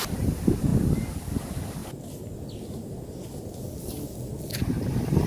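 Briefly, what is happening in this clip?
Wind buffeting the microphone over sea waves washing among shoreline rocks, the sound changing abruptly a few times.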